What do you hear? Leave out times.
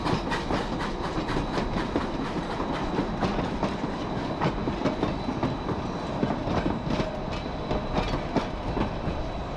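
Former Alaska Railroad 152 narrow-gauge steam locomotive and its train rolling along with a steady rhythmic clicking.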